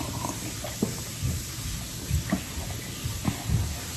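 Soft mouth and swallowing sounds of a man sipping and tasting a light lager from a glass: a few short, quiet gulps at uneven intervals.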